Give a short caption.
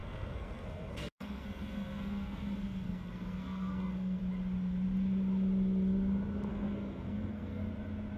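A vehicle engine running steadily.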